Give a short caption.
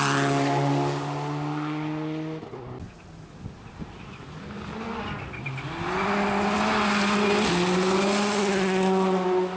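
Rally cars passing one after another at stage speed on a gravel road, in four short edited passes. Each engine revs hard and steps up and down through the gears, with a hiss of tyres on gravel, growing loud and fading as the car goes by.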